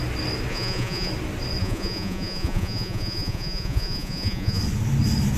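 A cricket chirping steadily, just under three short, high chirps a second, over a low hum, with some rustling near the end.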